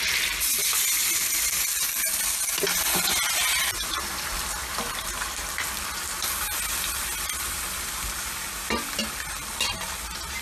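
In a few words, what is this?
frying meat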